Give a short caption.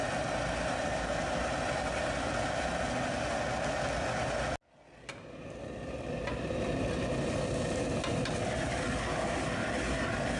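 Steady roar of a commercial kitchen gas range burner, with a spatula scraping and tapping a non-stick pan a few times as fried rice is turned over.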